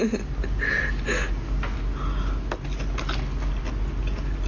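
A short laugh at the start, then a steady low hum with scattered small clicks and soft mouth noises.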